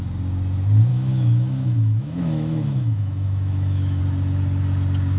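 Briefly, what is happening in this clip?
Lamborghini Aventador's V12 engine idling steadily, with a few short changes in pitch from throttle blips.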